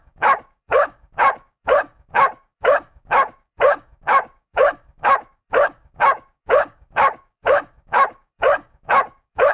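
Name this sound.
dog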